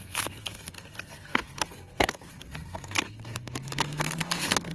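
Paperboard Tokidoki blind box being torn open by hand and its inner packaging slid out: irregular crackling, tearing and clicking of cardboard and paper. A faint low hum rises slowly in pitch in the second half.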